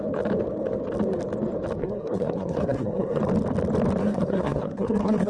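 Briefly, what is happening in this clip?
A Land Rover driving, heard from inside the cab: a loud, steady engine drone with road noise.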